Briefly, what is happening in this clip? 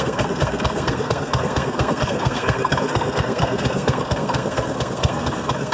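Antique single-cylinder stationary gas engine running steadily at a governed speed, its firing a rapid, even knocking.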